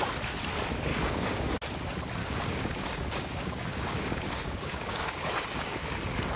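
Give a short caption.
Wind and sea noise aboard a sailing yacht under sail: a steady rush of wind on the microphone with water washing past the hull.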